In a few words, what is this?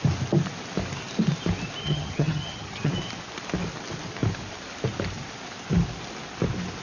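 footsteps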